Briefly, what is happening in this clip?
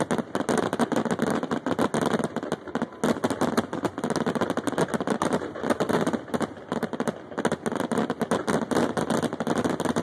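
Fireworks display in a dense barrage.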